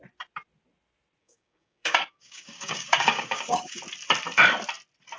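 Metal roasting pan scraping and clattering as roasted baby red potatoes are tipped and scraped out of it into a bowl. A sharp knock about two seconds in, then about three seconds of scraping with many small knocks.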